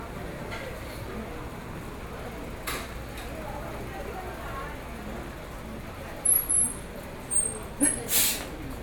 晴光商圈, Taipei - Night market
walking in the Night market, Traffic Sound, Binaural recordings, Zoom H4n+ Soundman OKM II
Taipei City, Taiwan, 6 February